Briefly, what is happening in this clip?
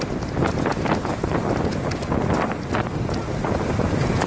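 Wind buffeting the microphone in irregular gusts at the open window of a moving bus, over the bus's steady road and engine noise.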